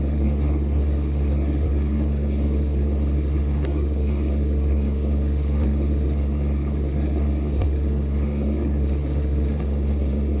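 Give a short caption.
Bushby Mustang II light aircraft's piston engine and propeller droning steadily in cruise flight, heard inside the cockpit with a haze of air noise over a strong low hum.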